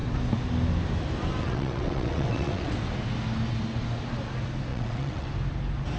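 Steady city-street traffic noise: vehicle engines running and passing, with a low hum and some voices of passers-by mixed in.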